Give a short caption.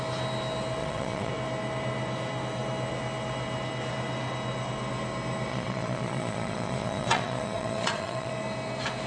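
2015 Tauring Delta 60 CNC angle bending roll running, rolling aluminium strip into a ring: a steady drone with a constant tone.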